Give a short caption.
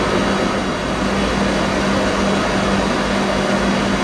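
Hot-air rework station blowing steadily: an even airflow hiss with a constant low hum from its blower.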